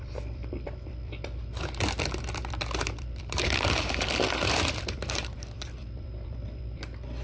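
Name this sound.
paper bag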